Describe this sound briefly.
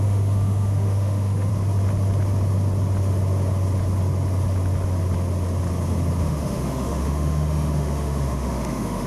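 Jon boat's motor running at a steady pace, with wind and water rushing past.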